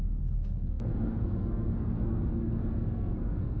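Steady low rumble of road and engine noise inside a moving car's cabin, changing abruptly about a second in to a slightly different tone with a faint hum, and cutting off near the end.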